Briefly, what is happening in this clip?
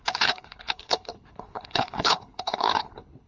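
Handling noise of fishing gear on a kayak: irregular scrapes, clicks and sharp knocks as a hooked hard lure is worked over a rubber-mesh landing net and the gear is shifted.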